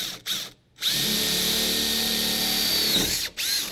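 Cordless drill boring a hole through a van door's sheet metal. Two short trigger bursts come first, then the drill runs steadily with a high whine for about two seconds and spins down, followed by one more short burst near the end.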